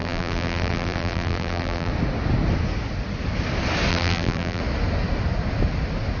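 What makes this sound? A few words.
ocean waves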